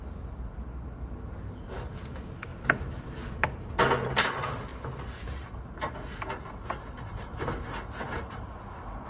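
Marker scratching short strokes along a small metal square on a cardboard template, with the sheet and square rubbing and knocking on a wooden workbench. The loudest clatter comes about four seconds in.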